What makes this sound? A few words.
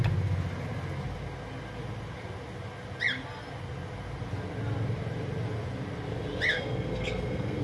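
budgerigar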